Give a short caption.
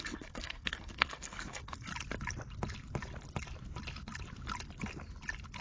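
A Kai Ken dog lapping water from a plastic bottle held to its mouth: a rapid, continuous run of wet licks and splashes.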